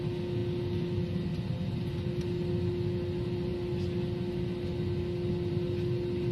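Airliner jet engines heard from inside the passenger cabin: a steady rumble with a constant whine as the plane rolls along the ground.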